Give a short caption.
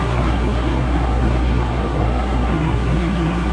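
Claas Lexion 670 combine harvester's diesel engine and machinery running steadily.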